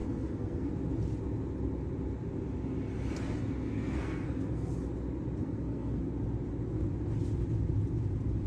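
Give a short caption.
A car driving along a paved road: a steady low rumble of engine and tyre noise that swells and eases slightly with speed.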